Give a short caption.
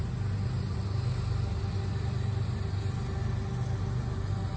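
Norfolk Southern diesel locomotives passing close by on a freight train.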